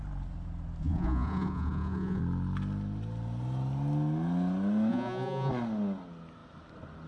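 BMW M4's twin-turbo straight-six, fitted with VRSF front-facing intakes, accelerating hard as the car pulls away. The engine note climbs steadily in pitch for about five seconds, then drops sharply and fades about six seconds in.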